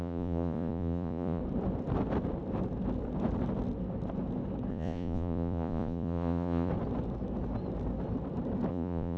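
Wind buffeting the microphone of a handlebar-mounted camera on a road bike moving at racing speed, a steady low rumble.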